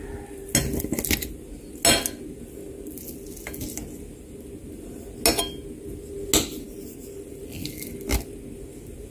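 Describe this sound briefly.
Metal fork clinking and scraping against a ceramic plate while mashing boiled eggs, with several sharp clicks.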